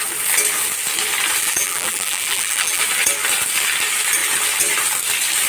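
Sliced pointed gourd and green chillies sizzling steadily in hot oil in a wok, stirred with a metal spatula that scrapes and clinks against the pan now and then.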